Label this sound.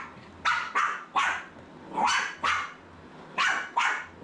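dog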